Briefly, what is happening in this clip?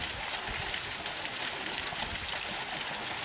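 Steady rushing outdoor noise, a hiss with occasional low rumbles underneath.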